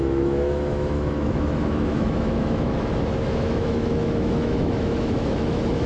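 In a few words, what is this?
outboard motor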